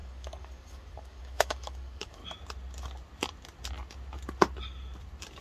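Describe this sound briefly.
Clear plastic salad container's lid being pressed and snapped shut: scattered crackling clicks of the thin plastic.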